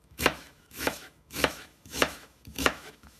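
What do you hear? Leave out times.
Chef's knife dicing an onion on a thin plastic cutting mat.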